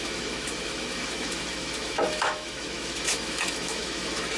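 An egg knocked twice against the rim of a bowl to crack it, a couple of seconds in, followed by two lighter clicks as the shell is opened. A steady low hum runs underneath.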